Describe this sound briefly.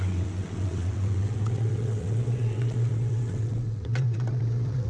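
Sport-fishing boat's engines running steadily underway, the hull pushing through chop.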